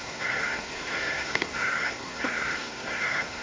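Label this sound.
colored pencil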